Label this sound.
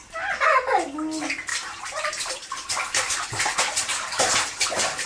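water splashing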